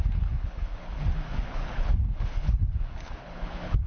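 Air buffeting the microphone: a loud, uneven low rumble with a fainter hiss above it.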